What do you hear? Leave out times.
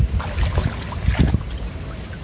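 Hooked bawal (pacu) thrashing and splashing at the surface of the pond as it is played toward the bank.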